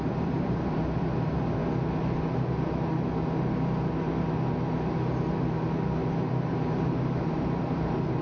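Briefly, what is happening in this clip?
Bombardier Q400's turboprop engine and six-bladed propeller running at low power as the aircraft taxis, heard from inside the cabin beside the engine: a steady drone with several steady humming tones layered in it.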